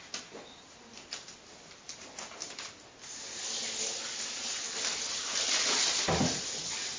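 Plastic wrapping on a rolled carpet crinkling under a cat's claws: scattered light clicks at first, then a louder continuous rustle as the cat climbs down the roll. A low thump comes about six seconds in.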